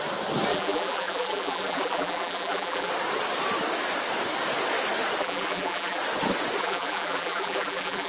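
Dozens of small ground-level fountain jets spraying up from a paved plaza and splashing back onto the wet stone: a steady hiss of rushing, falling water.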